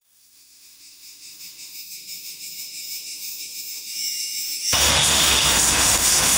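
Insects chirring in a steady pulsing rhythm, fading in faintly. About four and a half seconds in, a louder outdoor background hiss comes in under it.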